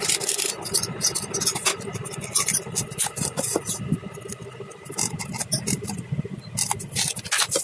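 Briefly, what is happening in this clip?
Scattered light clicks, taps and scrapes of hands handling aluminium heat sinks, a cord and plywood panels of a small box.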